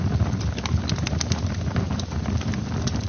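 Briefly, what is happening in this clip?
Wood fire burning in a fireplace, crackling with many scattered sharp pops and snaps over a steady low rumble.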